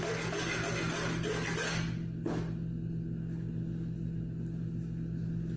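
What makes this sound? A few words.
knife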